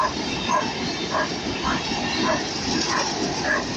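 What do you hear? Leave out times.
Empty grain hopper cars of a long freight train rolling past with a steady noise of wheels on rail.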